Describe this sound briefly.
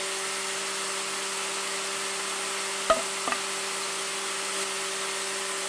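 Homemade miniature electric circular saw switched on.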